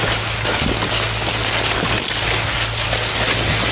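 Maize stalks and leaves rustling as someone pushes through a cornfield on foot, with footsteps and a few sharper crackles of leaves.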